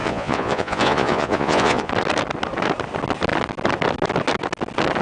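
Wind buffeting the microphone over the road noise of a moving car, a gusty, crackling rush that rises and falls irregularly.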